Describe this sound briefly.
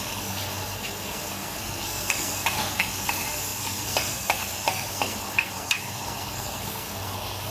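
Char koay teow noodles and duck egg sizzling steadily in a hot wok.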